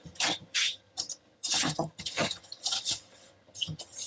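Cardboard shipping carton being opened by hand: a run of short, irregular scrapes and rustles of cardboard and tape as the taped flaps are cut free and pulled up.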